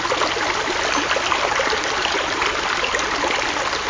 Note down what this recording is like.
Bird calls, Crowing sounds, The sound of water streams, Zoom H2n MS+XY